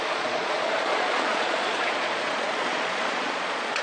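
Steady hiss of outdoor background noise, with a faint thin hum underneath and one sharp click near the end.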